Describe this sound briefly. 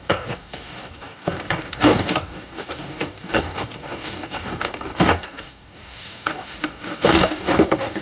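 Plastic under-dash air duct being worked loose and pulled out by hand: scattered plastic clicks and knocks with rubbing and scraping between them.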